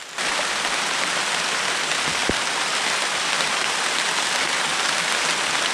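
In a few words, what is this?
rain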